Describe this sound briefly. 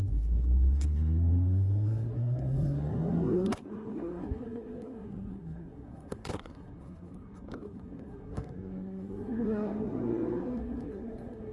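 Car engine accelerating.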